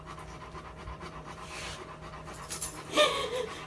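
Rottweiler panting steadily with its mouth open. A short whining cry comes about three seconds in.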